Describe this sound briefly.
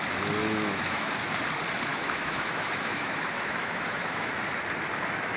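Shallow rocky river rushing and splashing over boulders and fallen branches below a dam weir: a steady, even rush of water.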